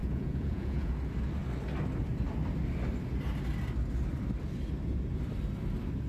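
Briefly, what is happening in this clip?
Freight train rolling past on a curve: a steady, heavy rumble of wheels on rail, with brief high squeals now and then.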